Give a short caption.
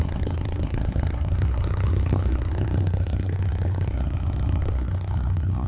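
Semi truck sleeper wall of eight Sundown X 15-inch subwoofers playing very loud deep bass notes.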